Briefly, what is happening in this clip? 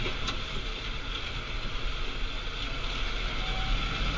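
Tractor engine running steadily, heard from inside the cab while the tractor drives along a rough dirt track.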